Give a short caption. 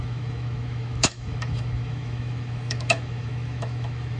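Sharp snaps of a spark jumping the gap of a spark plug fired by an International LB engine magneto spun over by hand, a hot spark showing the magneto works.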